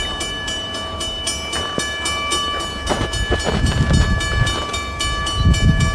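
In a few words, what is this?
diesel locomotive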